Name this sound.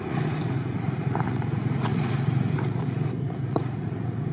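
engine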